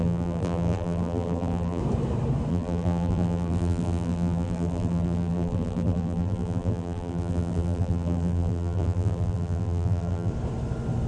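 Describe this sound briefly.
Jomo Electric Railway 700 series electric train (ex-Keio 3000 series) running along the line, heard from inside the car: a steady rumble of wheels on rail with a low motor hum.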